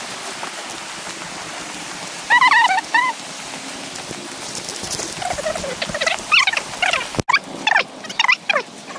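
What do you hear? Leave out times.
Birds calling in short runs of warbling, pitched calls.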